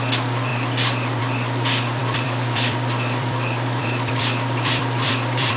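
About ten faint, short spritzes from a trigger spray bottle of skin application solution, spaced irregularly, over a steady low hum.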